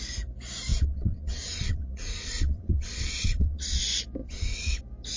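Barn owl nestlings giving their rasping, hiss-like begging calls, one rough hiss after another at about two a second, with soft thuds as the chicks shuffle on the nest-box floor.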